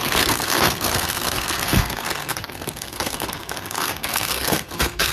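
Clear plastic bag around a bundle of diamond-painting drill packets crinkling as hands unwrap it: a continuous crackle with many sharp snaps.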